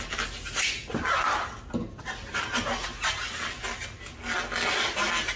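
Latex 260 modelling balloon squeaking and rubbing under the fingers as its end is twisted and tied in a knot, with louder squeaks about half a second in, about one and a half seconds in and near the end.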